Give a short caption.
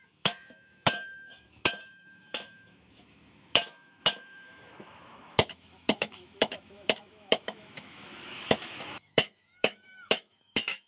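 Hand hammer striking steel on an anvil in an uneven series of blows, some leaving a short metallic ring.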